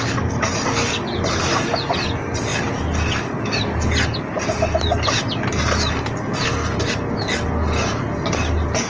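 Chickens clucking, with many short high peeps, over the scraping of a wooden spatula stirring garri in an oily frying pan.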